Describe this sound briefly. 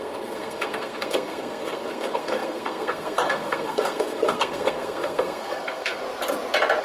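Light scattered clicks and taps of a Phillips screwdriver and screws being driven back into a top-load washing machine's lid-switch mounting.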